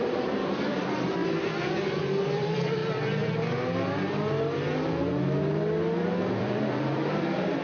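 Supersport racing motorcycles accelerating out of a corner, several engines overlapping, each rising in pitch through the gears and dropping back at each upshift.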